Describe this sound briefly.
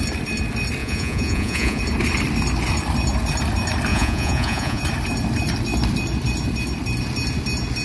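ALCo RSD-16 diesel locomotives approaching with a freight train, their engines rumbling steadily.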